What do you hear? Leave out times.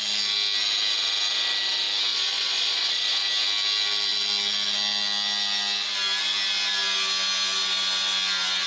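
A few clicks.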